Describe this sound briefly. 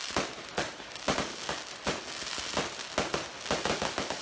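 Fireworks display: aerial shells and crackling stars going off in quick succession.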